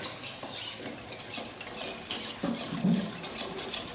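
Metal ladle stirring coconut milk and green curry paste in a stainless steel pot, with irregular scraping and clinking against the pot's sides and bottom.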